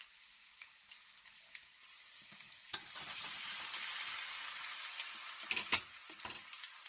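Raw potato sticks frying in hot oil in a pot, a steady sizzle that grows louder about two and a half seconds in. A few sharp knocks come near the end.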